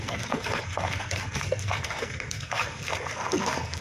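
Water splashing and sloshing in quick, irregular bursts.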